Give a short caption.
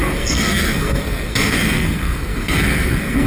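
A person doing a burpee and jumping up to a pull-up bar: a few soft thuds of hands, body and feet on the gym floor, over a steady background hiss.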